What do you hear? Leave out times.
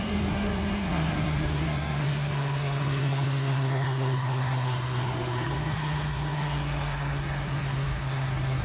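Liquid-cooled Harley-Davidson V-twin running on a chassis dyno.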